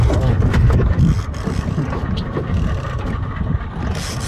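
Fishing reel clicking irregularly as a hooked fish is fought on a bent rod, with a low rumble underneath and a short hiss about four seconds in.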